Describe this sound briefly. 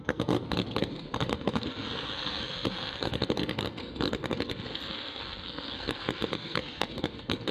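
Fireworks display going off: a fast, dense string of bangs and crackles from bursting shells, with stretches of thick crackling.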